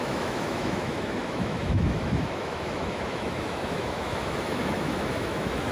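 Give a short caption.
Sea surf breaking and washing up a sandy beach, a steady rushing of water. Wind buffets the microphone.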